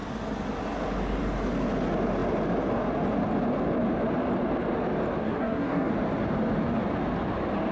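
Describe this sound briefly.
Twin-engine business jet's rear-mounted turbofans at takeoff power during the takeoff roll.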